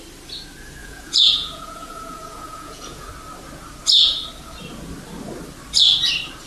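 A bird chirping in the background: three short, high chirps falling in pitch, about two seconds apart, the last one doubled.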